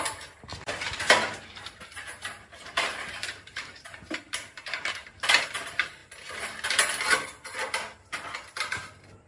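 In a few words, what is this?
metal parts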